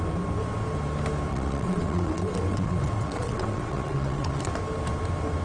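Computer keyboard keys clicking in scattered, irregular strokes, more often in the second half, over a steady low electrical hum and a thin steady high whine.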